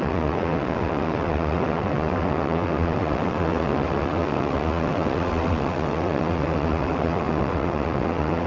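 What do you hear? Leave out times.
Sea surf breaking at a distance, heard as a steady, unbroken wash with no single wave standing out.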